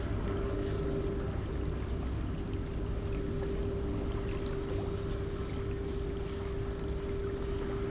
Plänterwald, Berlin, Germany - where water can smoothly overflow
river Spree and her free flowing waves over concrete surface, cement factory working, wind in high trees
Sonopoetic paths Berlin